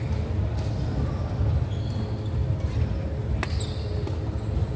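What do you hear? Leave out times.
Badminton rally.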